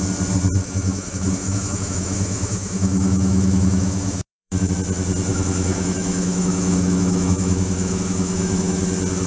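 A 72 kHz, 300 W ultrasonic tank running with its water agitated: a steady, pulsing electrical hum with a high whine above it. The sound cuts out for a moment about halfway through.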